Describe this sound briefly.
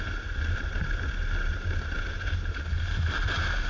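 Snowboard sliding and scraping over packed snow, with wind rushing over an action camera's microphone as a heavy low rumble.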